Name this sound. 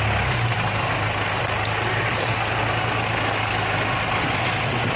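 jeep engine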